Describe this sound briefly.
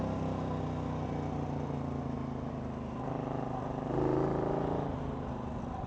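Morgan 3 Wheeler's V-twin engine running under way on track.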